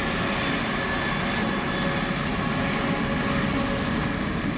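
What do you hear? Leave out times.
Airbus A320's twin IAE V2500 turbofans spooling up to takeoff power.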